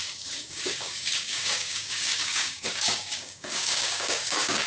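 Clear plastic packaging crinkling and rustling in irregular crackles as a small cardboard box is worked out of it by hand.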